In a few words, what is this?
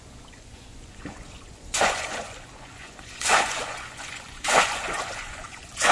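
water splash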